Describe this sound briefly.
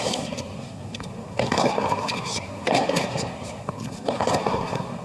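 Tennis baseline rally on a hard court.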